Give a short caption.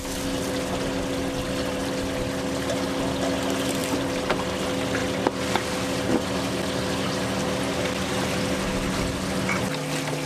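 A boat's machinery running with a steady hum over the sound of water pouring and splashing, with a few sharp clicks of a knife on a wooden cutting board.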